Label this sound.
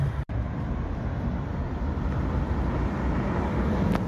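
car engine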